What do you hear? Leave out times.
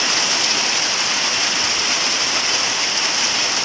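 Steady rain falling through tree foliage: an even, unbroken hiss.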